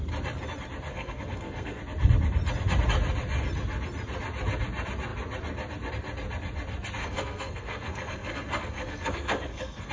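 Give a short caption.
Sandpaper rubbing by hand over the cut edges of a hole in a Cessna 170A's aluminium leading-edge wing skin, polishing them smooth so they will not crack. The rubbing is steady.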